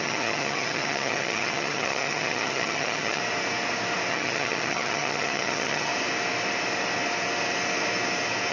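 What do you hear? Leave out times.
Blown-film plastic extrusion line running steadily: an even blower rush with a few constant whining tones from the machinery.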